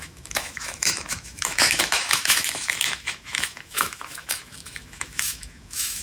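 Small plastic bags of leftover diamond painting drills crinkling as they are handled and packed into a storage box, with many short sharp clicks and a denser rustle near the end.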